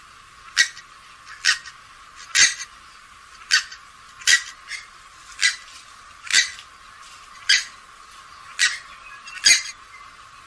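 Grey-headed swamphen giving short, sharp call notes, about one a second, some louder than others.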